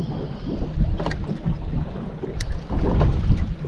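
Water lapping and slapping against a small boat's hull at sea, with wind buffeting the microphone and a couple of short light clicks.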